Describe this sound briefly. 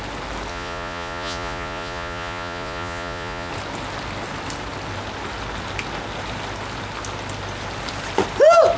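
Steady, even patter of pouring rain.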